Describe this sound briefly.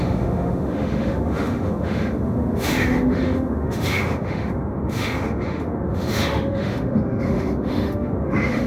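A man breathing hard through push-ups.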